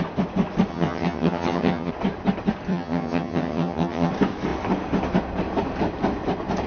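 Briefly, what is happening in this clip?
Steam locomotive pulling its train away.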